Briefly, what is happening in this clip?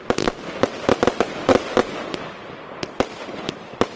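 Piromax PXC213 Graviton consumer firework battery (144 shots, 25 mm calibre) firing a rapid stream of shots.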